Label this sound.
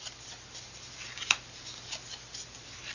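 playing cards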